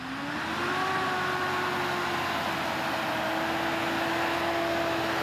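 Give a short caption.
Valtra S416 tractor engine pulling a cultivator through the soil.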